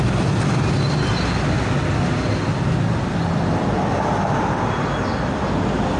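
Steady low rumble of background noise with no clear single event.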